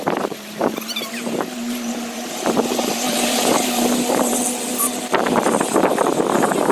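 A car driving past, its engine a steady hum for about four seconds. Children's voices come back near the end.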